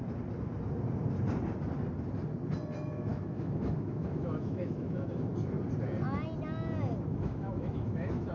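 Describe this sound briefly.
Heritage electric tram in motion, ridden at its open end: a steady rumble and rattle of the car with wheels clicking over the rail joints.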